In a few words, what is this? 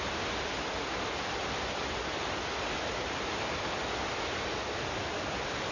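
noise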